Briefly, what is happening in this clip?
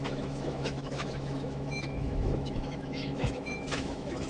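Keihan 8000 series electric train running, played back sped up.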